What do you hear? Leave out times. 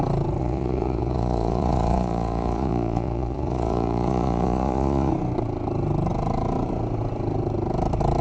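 Yamaha Grizzly 125 quad bike's small single-cylinder four-stroke engine running under way.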